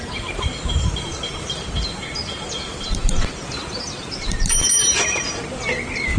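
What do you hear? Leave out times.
Small birds chirping in short, scattered calls.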